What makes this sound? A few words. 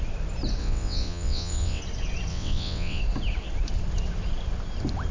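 bird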